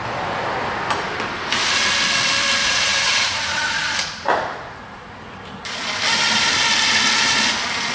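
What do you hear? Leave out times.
DeWalt Atomic 20V MAX compact cordless impact driver driving screws into an RV power inlet, running in two long bursts.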